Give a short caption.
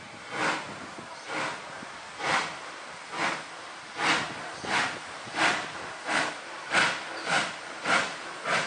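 Steam locomotive working hard under steam.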